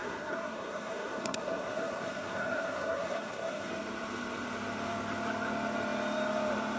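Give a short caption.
Small ferry boat's engine running hard at speed, a steady drone whose pitch wavers slightly, with water rushing along the hull.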